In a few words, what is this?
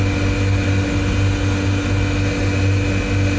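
hum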